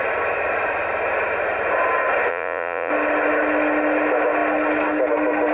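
Uniden Grant LT CB radio's speaker putting out steady static on channel 6 (27.025 MHz). About two and a half seconds in, a steady low tone joins the hiss, and a few brief warbles come through near the end.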